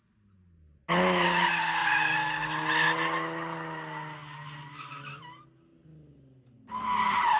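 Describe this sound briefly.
Nissan 350Z sliding through spins: tires squealing loudly over the V6 engine revving.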